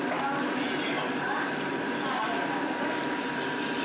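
Indistinct voices speaking in short snatches over a steady background hum, with a thin, constant high-pitched whine running under them.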